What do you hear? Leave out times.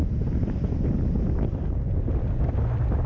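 Heavy wind buffeting on the microphone of a camera mounted on a moving motorcycle, a steady loud low rumble, with the motorcycle's engine faintly audible underneath.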